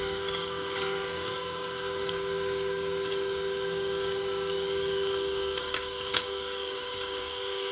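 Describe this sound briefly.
Sfena artificial horizon running on a 115 V, 400 Hz supply: its spinning gyro and supply give a steady electrical whine.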